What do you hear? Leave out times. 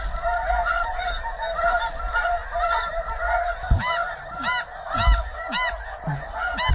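A large flock of snow geese calling, a dense continuous chorus of overlapping honks and yelps.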